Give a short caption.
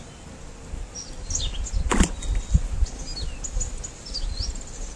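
Small birds chirping, many short high calls scattered throughout, over a low rumble that comes and goes.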